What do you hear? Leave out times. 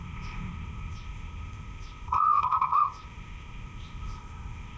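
Zebra dove (perkutut) calling.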